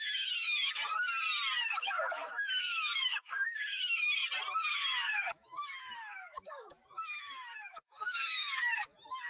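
A character's voice shouting "no", pitched very high and distorted by audio effects, repeated over and over. Each cry slides down in pitch, about one or two a second. The cries turn quieter a little after halfway.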